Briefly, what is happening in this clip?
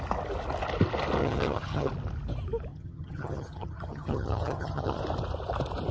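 Shallow water splashing and sloshing as a person and a puppy wade through it, with small irregular splashes throughout.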